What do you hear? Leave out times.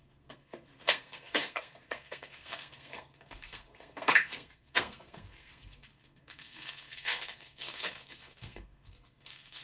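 Handling of a cardboard trading-card box and its foil-wrapped packs on a table: irregular clicks, knocks and rustles as the box is opened and the packs are taken out and stacked.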